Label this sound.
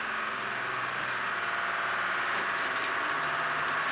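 truck engine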